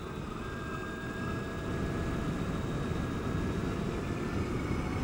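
Zero DSR electric motorcycle on the move: steady wind and road rumble, with a faint electric motor whine climbing slowly in pitch as the bike speeds up.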